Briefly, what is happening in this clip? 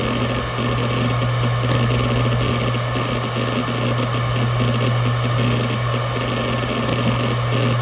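Maxtor DiamondMax 17 160GB 7200 RPM hard drive running with a steady buzzing hum, an odd buzz that is normal for this model, with a few faint ticks here and there.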